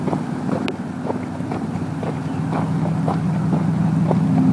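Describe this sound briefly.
Footsteps crunching on a dirt and gravel road at a walking pace, irregular short crunches over a low steady background.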